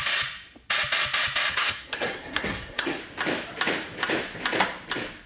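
Loud hissing in bursts: two long blasts of about a second each, then a quicker run of short ones.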